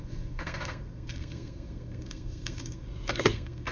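A few faint, light clicks and taps, the loudest about three and a half seconds in, over a steady low hum.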